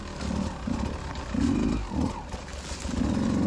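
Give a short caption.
Beta 200RR two-stroke dirt bike engine revving up and falling back again and again as the throttle is worked in short bursts.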